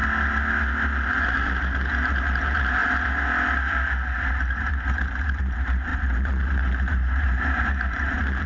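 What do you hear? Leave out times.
Off-road race car driving at speed over dirt, its engine giving a steady drone under a heavy rumble of wind and chassis vibration on the car-mounted camera's microphone.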